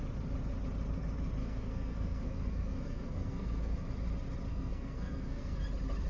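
Toy car driving over gravelly dirt: a steady rumble of its small motor and plastic wheels rolling on the ground.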